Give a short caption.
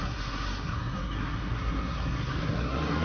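Motorcycle engine running on the road.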